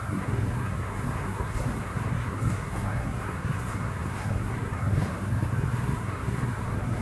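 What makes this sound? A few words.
keyboard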